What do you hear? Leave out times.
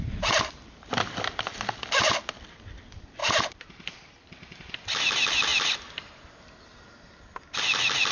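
Airsoft rifles firing.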